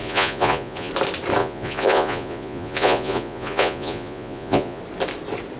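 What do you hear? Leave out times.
Thick glossy slime being squished and poked by fingers, making a string of short, sharp clicks and pops.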